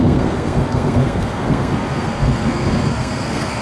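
A steady rushing hiss, as of rain, with irregular low rumbling underneath.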